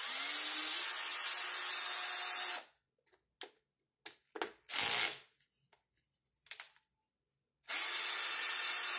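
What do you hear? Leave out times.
Cordless power driver backing out screws.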